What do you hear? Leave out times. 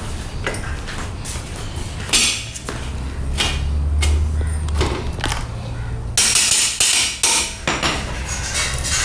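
Sharp metallic clicks and knocks from hand tools on a motorcycle's rear sprocket and hub as they are fitted.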